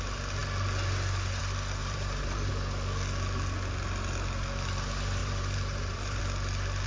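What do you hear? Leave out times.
A boat's motor running steadily, a low even drone.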